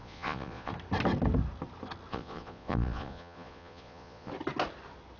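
Wooden chicken-coop door or hatch being handled and shut: a string of wooden knocks and scrapes, with one heavy thump about two and a half seconds in and a couple of clacks near the end.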